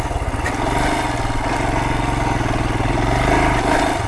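Adventure motorcycle engine running hard under load as the bike churns through deep sand. About four seconds in, the revs drop and the engine settles into a slower, even beat.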